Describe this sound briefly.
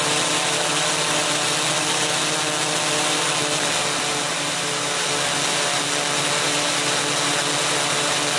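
Steady multi-tone whine and hum of a MikroKopter Koax-Quadro X8's eight electric motors and propellers, heard from on board the multicopter in flight.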